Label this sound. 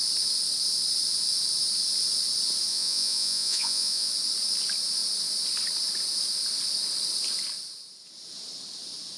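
insects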